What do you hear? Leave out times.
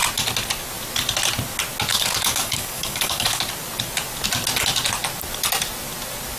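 Typing on a computer keyboard: runs of quick keystrokes with short pauses between them.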